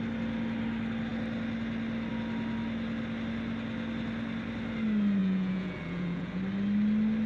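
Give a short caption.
Diesel engine of a Mack R-model roll-off truck running at raised revs under load while its hoist drags a steel roll-off container up onto the truck.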